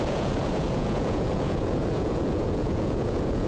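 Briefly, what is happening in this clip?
Loud, steady wind rush on the microphone of a moving motorcycle, with the Honda CBR600's inline-four engine running underneath at an even cruising speed.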